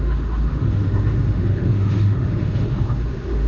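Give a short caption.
River ferry's engine running steadily with a deep low sound while the boat is held at the pier.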